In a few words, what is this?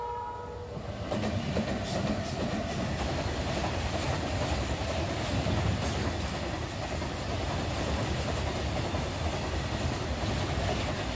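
train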